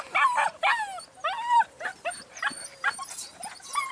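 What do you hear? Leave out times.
German Shepherd puppies, about seven weeks old, yapping and whining in a near-continuous stream of short, high-pitched barks that overlap.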